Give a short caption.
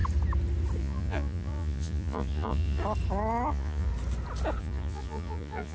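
Backyard poultry calling: scattered short calls.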